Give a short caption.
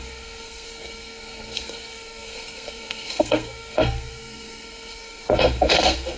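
Plywood boards with cut-out bottle holes knocked, shifted and set down on a wooden workbench.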